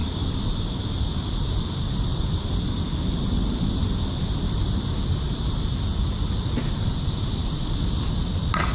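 Wind buffeting the microphone over a steady high-pitched hiss, with one sharp crack near the end.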